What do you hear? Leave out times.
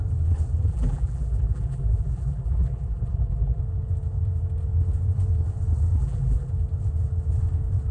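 Double-decker bus's engine and drivetrain running steadily while cruising, heard from inside the upper deck as a continuous low rumble with a faint steady whine above it.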